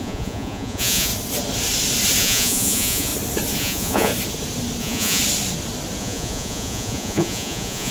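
Steam hissing in on-and-off bursts at a food-stall steamer, over a steady low kitchen background, with two sharp knocks about four and seven seconds in.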